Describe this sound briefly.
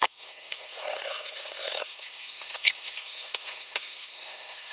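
Welder stitch-welding a patch panel into a car's A-pillar.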